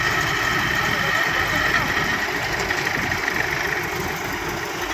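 Diesel engine of a paver finisher running steadily as the machine creeps up onto a flatbed truck, the engine note easing a little near the end.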